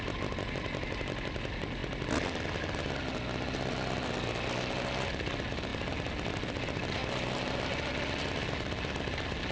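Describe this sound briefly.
Motorcycle engine running on the road with wind noise, heard from an onboard camera.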